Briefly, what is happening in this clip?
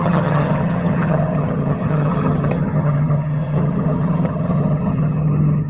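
Engine of an autocross racing truck running hard on a dirt track, a steady drone whose pitch steps up and down as it is driven through the course.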